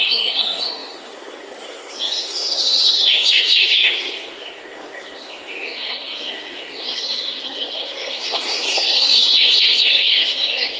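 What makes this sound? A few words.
bird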